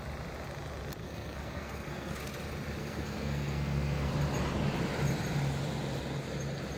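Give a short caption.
A motor vehicle engine running steadily.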